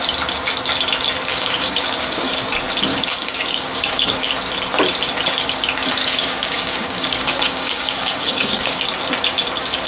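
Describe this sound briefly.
Meatballs shallow-frying in hot oil: a steady, dense crackling sizzle.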